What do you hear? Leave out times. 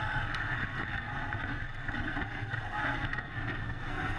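Toyota MR2 autocross car's engine running hard at racing speed, its pitch repeatedly rising and dropping as it accelerates and eases off, over a steady rush of wind and tyre noise.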